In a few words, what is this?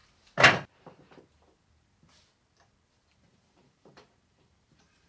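metal tapping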